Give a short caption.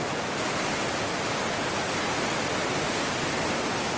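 Whitewater of Lava Falls rapid on the Colorado River rushing as a steady, unbroken roar of churning water.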